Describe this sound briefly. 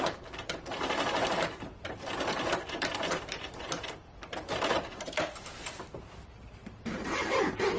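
Bernina sewing machine stitching an invisible zipper into heavy slipcover fabric in several short runs, stopping and starting as the fabric is guided. There are two sharp clicks between the runs.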